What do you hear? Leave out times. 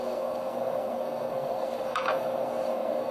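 Steady hum of a Presto Pizzazz pizza oven running, its tray turning under the heating element.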